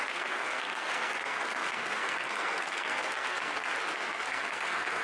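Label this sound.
applause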